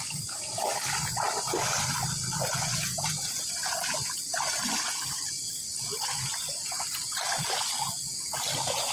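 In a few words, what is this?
water wading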